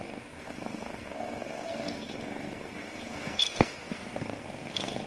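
Kitten purring softly and steadily, with two light clicks about two thirds of the way in.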